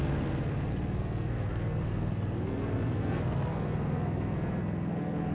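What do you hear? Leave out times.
Drag-racing Mustang's engine at full throttle on a pass down the drag strip just after a wheelstand launch, loud and steady, growing slowly fainter as the car pulls away.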